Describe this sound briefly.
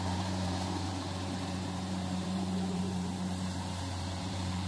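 Kubota rice combine harvester's diesel engine running steadily under load as it cuts ripe rice, with the clatter and rush of its cutter and threshing gear.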